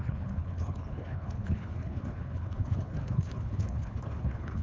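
Hoofbeats of several horses walking and trotting on a dirt arena floor, uneven and overlapping, with scattered light clicks.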